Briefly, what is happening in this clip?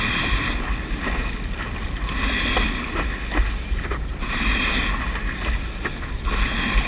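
Stand-up paddleboard being paddled.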